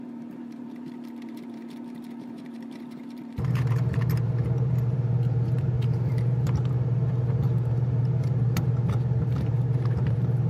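Hand ratchet clicking irregularly as a spark plug is loosened and backed out with a socket and extension, with small metal taps and clinks of the tools. A steady low hum comes in suddenly about three and a half seconds in and stays under the clicks.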